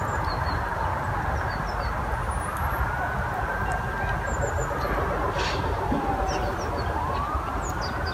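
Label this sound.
siren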